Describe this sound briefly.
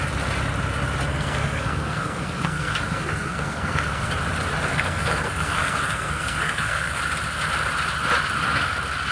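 FAE forestry mulcher on a Fendt 936 tractor shredding brush: the tractor's diesel engine working under load with the mulcher running, a steady high whine over it and scattered sharp cracks.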